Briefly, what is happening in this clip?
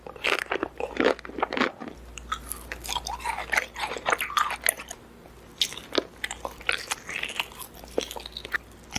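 Close-miked eating: crunchy bites and chewing of a pink ice cream bar, a dense run of sharp crackles and crunches.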